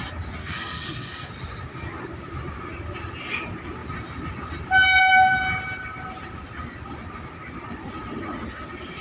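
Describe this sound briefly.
Goods train of BTPN tank wagons rolling past with a steady rumble and a faint steady whine.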